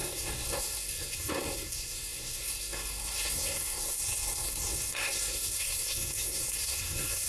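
Freshly chopped onions sizzling in hot mustard oil in a cast-iron skillet as a steel spoon stirs them, scraping and knocking against the pan. The loudest knock comes about four and a half seconds in.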